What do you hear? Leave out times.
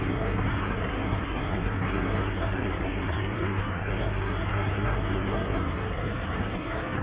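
Boat engine running steadily: a loud, even low hum under a constant broad noise.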